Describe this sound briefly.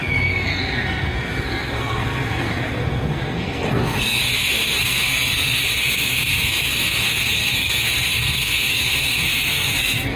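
2004 Haas VF-2D CNC vertical machining center running with a steady low hum.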